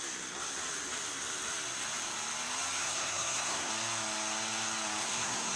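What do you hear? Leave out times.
Gas chainsaw revving up and cutting into a fallen tree limb. Its engine pitch wavers and dips as the chain loads up in the wood.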